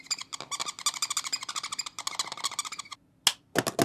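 A rapid run of small sharp clicks, several a second, that stops abruptly about three seconds in and starts again near the end.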